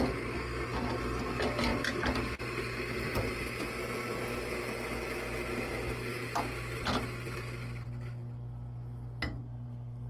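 Eureka Mignon Zero espresso grinder grinding a single dose of coffee beans, a steady whirring grind broken by scattered sharp cracks. The grinding dies away about seven and a half seconds in as the beans run out, leaving only a low steady hum.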